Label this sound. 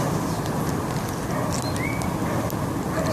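animal call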